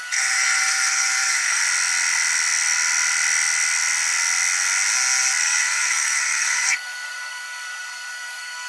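Laser engraver running as it engraves a logo: a steady whine made of several fixed tones, dropping suddenly to a quieter hum about seven seconds in.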